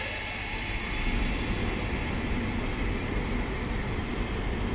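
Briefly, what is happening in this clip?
EP07P electric locomotive starting off with its train.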